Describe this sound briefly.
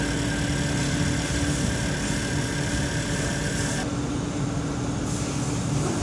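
Steady hum and whir of workshop machinery in a boot factory.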